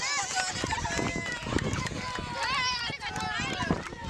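A crowd of children singing and shouting together, many high voices overlapping, some notes held long, with scattered sharp knocks through it.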